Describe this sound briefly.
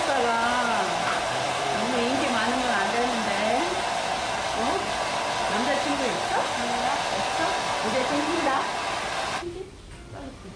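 Handheld hair dryer blowing on wet hair, a steady rush with a constant hum.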